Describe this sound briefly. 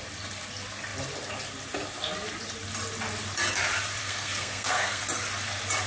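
Cubed potatoes frying with cumin in ghee in a metal kadai, sizzling steadily.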